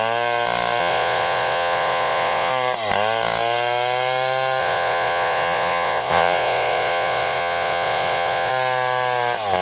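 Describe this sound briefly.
Stihl two-stroke chainsaw running at full throttle, ripping lengthwise through a coconut palm trunk.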